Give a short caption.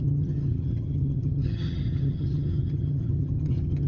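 Steady low rumble inside an airliner's cabin as the plane rolls along the runway just after landing.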